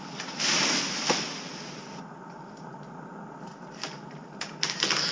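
Hand-powered pole pruning tool cutting a branch high in a tree: one loud rasping scrape about half a second in, with scattered sharp clicks, and a cluster of clicks and rustling near the end.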